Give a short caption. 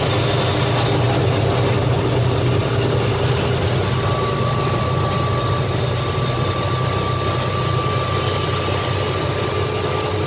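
Lorry engine and road noise heard from inside the cab while driving: a steady low drone with a faint constant whine.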